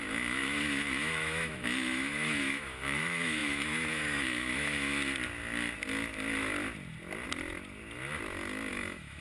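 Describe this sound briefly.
Motocross bike engine heard from the rider's helmet, revving up and down through the gears.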